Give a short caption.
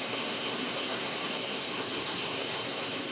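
Metal lathe running, with a carbide-insert tool taking a 50-thousandths-deep turning cut on the spinning workpiece.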